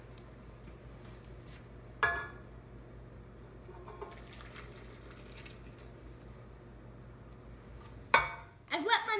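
Warm sugar-and-gelatin syrup poured from a pot into a stainless steel stand-mixer bowl, over a steady low hum. The pot clanks once about two seconds in, and there is a sharp clatter near the end.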